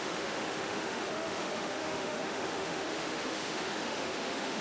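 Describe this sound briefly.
Automatic peanut frying line and its stainless-steel conveyor running: a steady, even hiss over a faint continuous machine hum, unchanging throughout.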